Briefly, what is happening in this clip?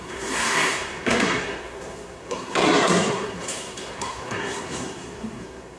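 Knocks and clatter of an aluminium cake pan being set down on a table.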